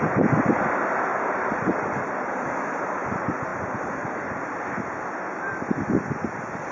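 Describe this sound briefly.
Wind buffeting an outdoor microphone over a steady rush of noise.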